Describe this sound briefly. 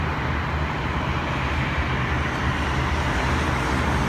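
Distant jet airliner engines running.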